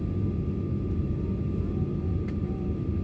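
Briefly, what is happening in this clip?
Jet airliner cabin noise on the ground: a steady, loud low rumble from the engines and airflow, with a thin constant whine above it.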